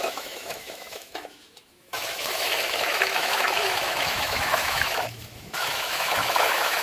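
Water poured in a steady stream onto a heap of tiny shrimp in a large steel basin, in two pours with a short break about five seconds in. Before the water starts, a softer rustle as the shrimp are tipped into the basin.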